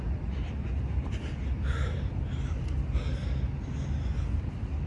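Wind buffeting the microphone with a steady low rumble. Over it come a man's hard breaths, a few sharp exhales from the effort of burpees.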